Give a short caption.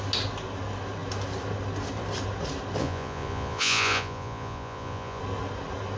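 Plastic sample tubes and lab equipment being handled at a benchtop centrifuge: a few light clicks.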